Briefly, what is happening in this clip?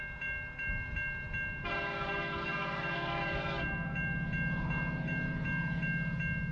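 Horn of an approaching CN freight locomotive sounding the grade-crossing signal: long, long, short.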